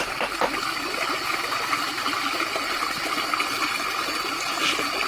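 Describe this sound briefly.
Small forest stream trickling steadily.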